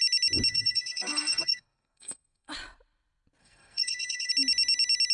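Telephone ringing with a fast, trilling bell-style ring: two bursts of about two seconds each, separated by a pause of about two seconds.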